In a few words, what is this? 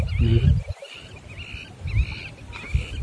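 bird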